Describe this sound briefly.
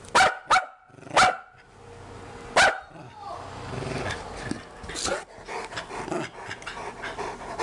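A Saint Bernard puppy and a small terrier-type dog at play.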